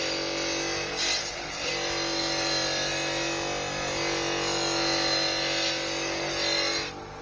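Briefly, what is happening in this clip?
A 6-inch bench grinder running with a wire wheel.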